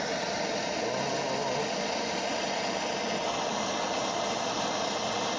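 Handheld gas torch burning with a steady hiss as its flame heats a seized nut whose stud spins instead of unscrewing, to free it.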